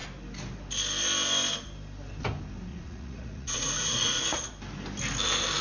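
A grinder running, with a high-pitched metallic screech in three bursts of about a second each as a metal part is pressed against the spinning wheel, over a steady motor hum.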